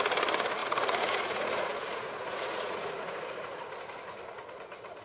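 Ride-on miniature live-steam locomotive running past with a rapid, even beat, loudest in the first couple of seconds and fading as it moves away.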